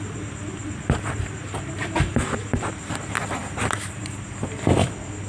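Kittens scrambling in a cardboard box: irregular taps, scratches and soft knocks of their paws and claws against the cardboard, about half a dozen in all.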